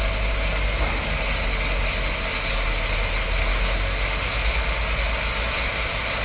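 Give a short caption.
Outdoor town ambience dominated by a steady low rumble, with no voices.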